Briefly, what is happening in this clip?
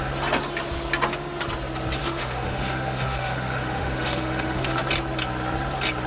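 JCB 3DX backhoe loader's diesel engine running steadily under load while the backhoe digs, with frequent clanks and scrapes of the bucket and linkage in earth and stones.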